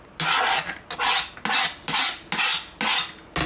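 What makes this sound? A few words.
knife scraping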